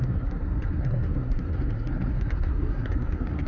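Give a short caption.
Steady rumble of road noise inside a car cruising on a motorway.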